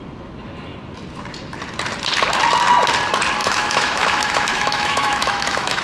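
Audience applause breaking out about one and a half seconds in and carrying on as dense clapping.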